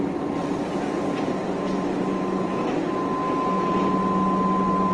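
Osaka Metro Sakaisuji Line subway train at an underground platform: a steady rumble with a low electrical hum, and a higher steady whine joining about halfway through.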